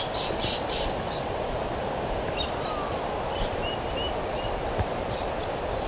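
Small birds chirping in short, high, repeated notes, a quick run of about four near the start and another about three and a half seconds in, over a steady background hiss.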